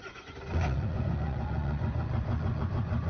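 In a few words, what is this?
diesel engine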